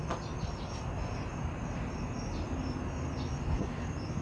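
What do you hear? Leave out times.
A steady chorus of crickets chirping in rapid pulses.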